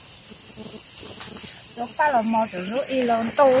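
Insects drone steadily at a high pitch in the background, and a woman starts talking about two seconds in.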